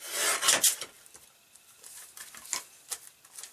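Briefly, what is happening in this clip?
A sliding paper trimmer's blade drawn along its rail, cutting through an acetate panel taped to card.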